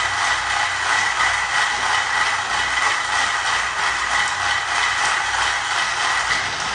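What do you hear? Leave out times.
Battery-powered toy train motors whirring with a steady high whine, their wheels clicking and rattling over plastic track.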